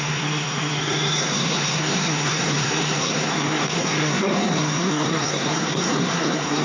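Bosch WFF2000 washing machine spinning up for its short 400 rpm spin after the prewash drain: the motor whine rises for about two seconds, then holds steady over a low hum. A brief squeak about four seconds in.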